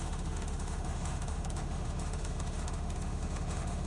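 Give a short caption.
A 35 Hz test tone played loud through a car audio system's subwoofers at about 2,500 watts: a steady deep bass drone. A loose 6x9 speaker rattles along with it.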